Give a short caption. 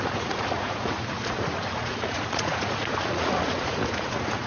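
Seaside ambience.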